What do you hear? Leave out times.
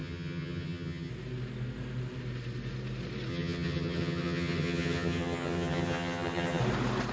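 Zero-turn riding mower's engine running steadily with the blades cutting through leaves.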